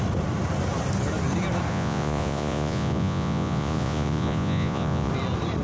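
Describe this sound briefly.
Steady engine rumble and road noise heard from inside a moving vehicle.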